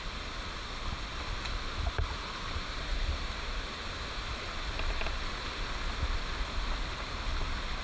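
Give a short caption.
Small mountain stream rushing and splashing over rocks in a steady hiss, with a few low thumps along the way.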